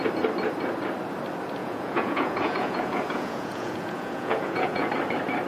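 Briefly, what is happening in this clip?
Rapid clicking and rattling in three spells over a steady rushing noise.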